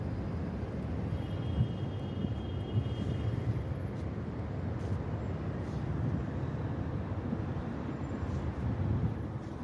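City street traffic: cars and a motor scooter driving past on a multi-lane road, a steady road noise with small swells as vehicles go by.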